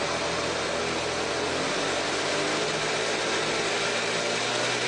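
Large-scale model diesel locomotive running on its track, its two motors and gearing giving a steady whirr, the pitch edging up near the end as the voltage is turned up toward maximum.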